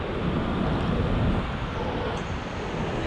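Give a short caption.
Wave pool water churning and sloshing right against a half-submerged camera: a loud, steady rush of water noise.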